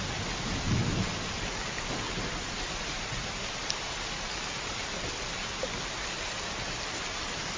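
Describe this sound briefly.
Steady heavy rain with low rolling thunder.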